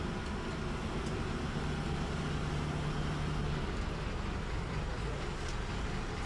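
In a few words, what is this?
truck engine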